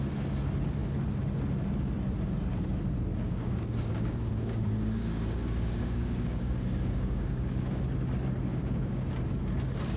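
WWII military vehicle's engine running steadily as it drives along a dirt track, heard from on board. Near the end, tree branches brush against the vehicle with a short rustling scrape.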